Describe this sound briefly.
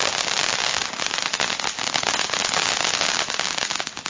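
Ground fountain firework crackling: a dense, rapid run of sharp pops over its hiss.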